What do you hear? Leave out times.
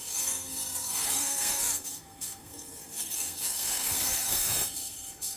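Metal being ground against a spinning, motor-driven abrasive wheel, with wire brush wheels pressed on in repeated loud bursts of grinding.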